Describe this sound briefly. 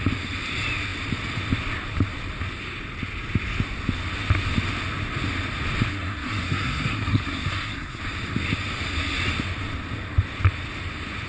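Skis running through powder snow, a steady hiss broken by frequent, irregular sharp knocks.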